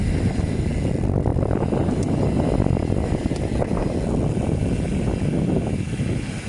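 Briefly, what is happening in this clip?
Wind buffeting the microphone and the rumble of a fast downhill ride over a trail. The noise is steady.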